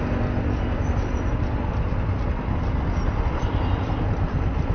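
Royal Enfield motorcycle engines running at low revs, a steady, dense low rumble with a pulsing beat.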